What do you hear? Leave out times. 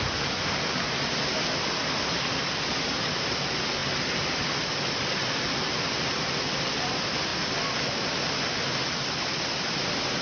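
Steady rush of running water in an indoor water park, from water pouring down the slides and churning in the splash-down runouts, with faint voices in the background.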